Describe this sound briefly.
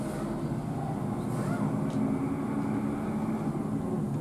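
Hino RK8 coach's diesel engine running on the move, its pitch rising and falling as it speeds up and eases off, with road noise underneath.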